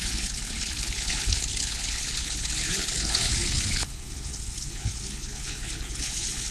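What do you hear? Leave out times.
Outdoor field sound by a river: wind on the microphone, water and indistinct voices, with a few knocks, changing abruptly several times.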